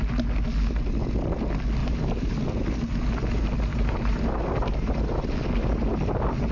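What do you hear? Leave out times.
Wind buffeting the microphone in a steady low rumble.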